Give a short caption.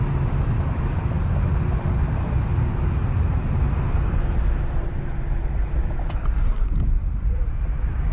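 Steady low rumble of outdoor background noise.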